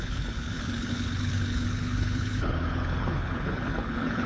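CFMOTO Ibex 800T's 799 cc parallel-twin engine running steadily while the motorcycle is ridden, with wind and road noise over it. The high hiss drops away abruptly about two and a half seconds in.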